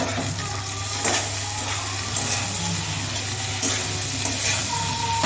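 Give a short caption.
Metal spatula stirring and scraping potatoes and ground spinach paste in an aluminium kadhai, with irregular knocks against the pan.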